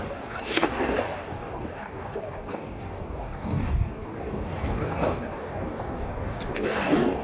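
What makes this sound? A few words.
waves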